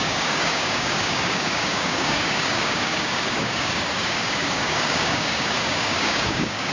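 Steady rushing roar of Tahquamenon Falls, water pouring continuously over the falls.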